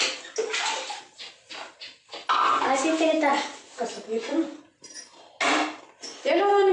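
A person talking in short stretches, with one sharp knock or clatter about five and a half seconds in.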